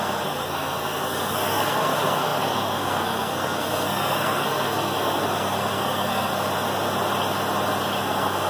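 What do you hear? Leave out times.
A 1954 Studebaker Commander's V8 engine idling, back running after sitting dormant for about 40 years.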